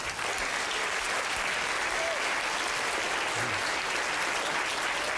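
Audience applauding steadily, many hands clapping at once, welcoming a volunteer called down to the stage.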